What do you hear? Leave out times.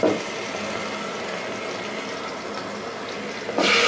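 Chopped onions frying in oil in a metal pot, sizzling, with a spoon knocking and scraping against the pot during stirring.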